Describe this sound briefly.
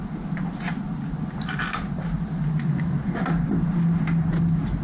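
Small clicks, taps and rattles of plastic and metal laptop parts being handled during disassembly. A low steady hum runs underneath.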